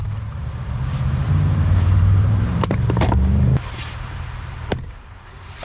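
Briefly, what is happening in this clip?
Wood knocks as an ash round is set on the chopping block.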